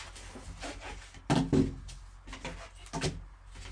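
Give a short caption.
Handling noise of opening a sealed cardboard card box: a folding knife cutting the seal, the lid coming off and a card in a hard plastic holder lifted from the foam insert, heard as scattered sharp clicks, taps and light scrapes.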